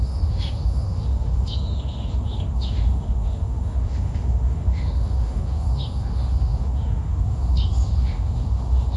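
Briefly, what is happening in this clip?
Many small birds chirping in short, quick calls.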